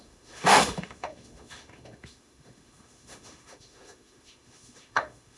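Small screwdriver working epoxy into the fins of an aluminum radiator core: quiet handling with faint ticks and scrapes, a short rush of noise about a second in and a sharp click about five seconds in.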